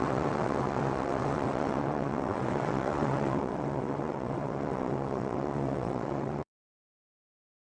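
Steady cabin noise of the Zero-G Boeing 727 in flight, engines and airflow, with a faint low hum coming and going. About two-thirds of the way through, the sound cuts off abruptly to total silence.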